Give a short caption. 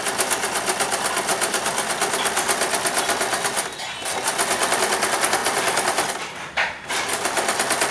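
Sewing machine running at speed.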